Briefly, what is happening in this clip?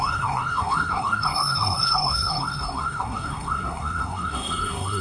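Ambulance siren in a fast yelp.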